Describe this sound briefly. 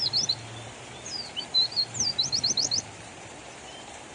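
White-eye (pleci) singing.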